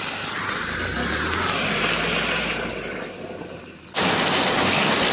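Suzuki Ertiga rolling slowly through wet mud: the tyres squelch and hiss in the ruts over a faint low engine hum. The sound fades, then a louder steady hiss starts abruptly about three and a half seconds in.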